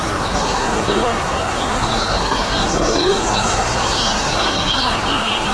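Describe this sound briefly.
Many small birds chirping and twittering over a steady ambient hiss, with occasional short low-pitched sounds underneath.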